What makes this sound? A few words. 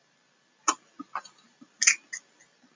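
clicks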